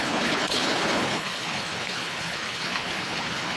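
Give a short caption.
A stream flowing steadily over rocks, with a few sharp knocks and clicks from handling food and utensils.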